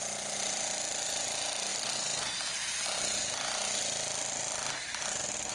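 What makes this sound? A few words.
power tool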